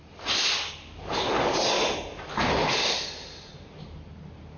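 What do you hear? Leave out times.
A karateka's short, forceful hissing breaths and the swish of his gi as he strikes and steps through the closing moves of the kata Seisan: about eight brief bursts at uneven intervals, with near quiet between.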